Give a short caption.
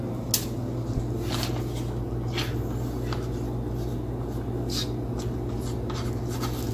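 Food-prep handling sounds in a kitchen.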